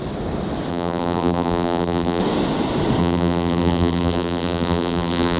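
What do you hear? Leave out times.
Sea surf surging and breaking over rocks, with wind buffeting the microphone.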